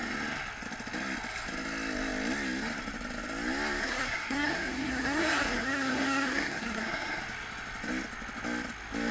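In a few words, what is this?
dirt bike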